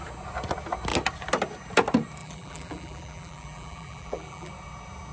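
Handling noise: a quick cluster of clicks and knocks between about a half and two seconds in, with a single click later, over a steady low hum.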